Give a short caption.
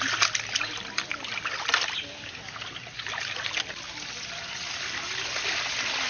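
Hands washing pieces of silver pomfret in aluminium basins of water: splashing and sloshing.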